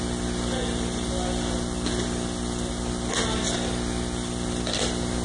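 Steady low hum with two light clicks about a second and a half apart, as trading cards are handled.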